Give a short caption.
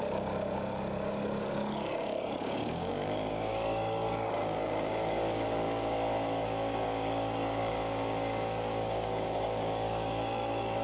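Sears 3.5 hp two-stroke outboard motor running on a canoe.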